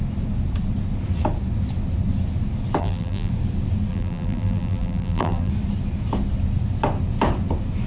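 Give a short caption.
Chef's knife cutting through a raw squash and knocking on the cutting board.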